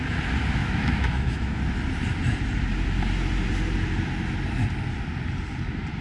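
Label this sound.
traffic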